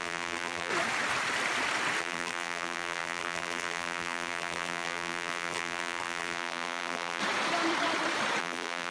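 Shallow rocky stream running over stones: a steady, even rush of water.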